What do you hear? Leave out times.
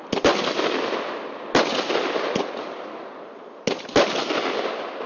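Aerial fireworks going off in rapid succession.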